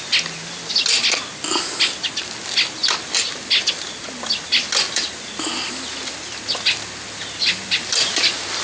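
Scattered short clicks and crunches, irregularly spaced, as of feet shifting on a gravel road. No engine is running.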